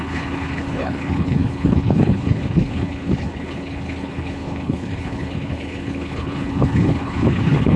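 Motor vehicle engine idling steadily, with gusts of wind rumbling on the microphone now and then.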